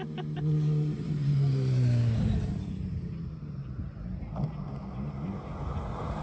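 A motorcycle approaches and passes close by, its engine note dropping in pitch as it goes past about two seconds in. A pickup truck then drives past with engine and tyre rumble.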